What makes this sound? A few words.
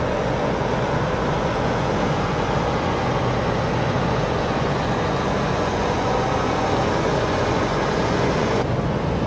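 fire engine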